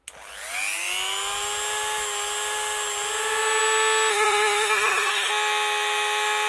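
Handheld Draper rotary multi-tool spinning up about half a second in and running at a steady high whine while polishing small metal model-motor contacts. Its pitch starts to drop near the end as it winds down.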